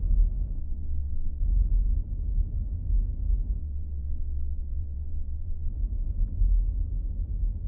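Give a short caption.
Steady low rumble of a car's engine and tyres, heard from inside the moving car.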